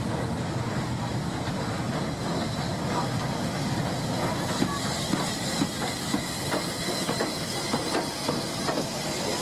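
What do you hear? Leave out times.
Southern Railway S15-class 4-6-0 steam locomotive No. 847 rolling slowly in past the platform, tender-first, its wheels clicking over the rail joints and steam hissing.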